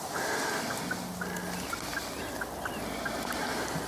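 Wild turkey calling faintly: a scattering of short, sharp high notes. A single sharp click about two seconds in.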